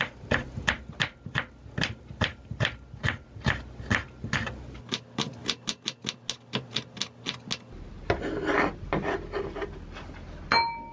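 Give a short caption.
Kitchen handling sounds.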